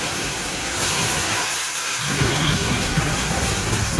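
Heavy rain pouring down in a steady hiss, with a low rumble that grows louder a little past halfway.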